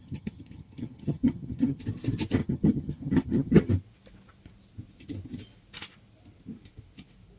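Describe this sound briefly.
Small parts and tools being handled on a workbench: irregular clicks, taps and rustles in spells, with short pauses between.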